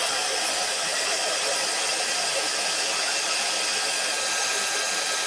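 Embossing heat tool running steadily, its fan blowing an even rushing noise with a faint steady whine, as it heats embossing on a card.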